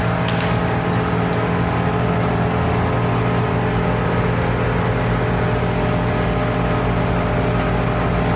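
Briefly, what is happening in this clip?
Crane engine running steadily at a constant pitch while it lifts a cut tree section.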